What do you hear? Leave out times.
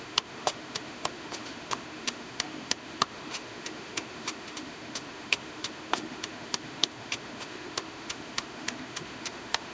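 Wooden pestle pounding chillies and garlic in a small bowl.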